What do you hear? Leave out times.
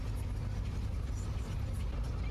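Steady low engine and road rumble heard from inside a vehicle moving through traffic on a wet road.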